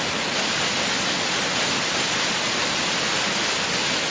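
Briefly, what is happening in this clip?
A stream in flood pouring over a rocky waterfall: a loud, steady rush of churning water.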